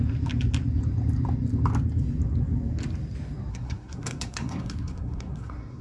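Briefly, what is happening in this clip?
Dog chewing dry kibble from a bowl: irregular crisp crunches and clicks.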